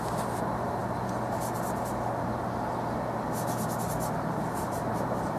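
Steady hum and hiss of room noise, with faint quick scratchy strokes several times: a paint brush being worked.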